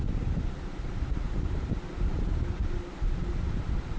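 Low, uneven rumbling noise on the microphone, like wind or moving air buffeting it.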